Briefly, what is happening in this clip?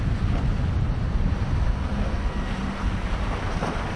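Wind buffeting the microphone over crashing surf and churning water, with the outboard engines of boats running through the rough inlet underneath.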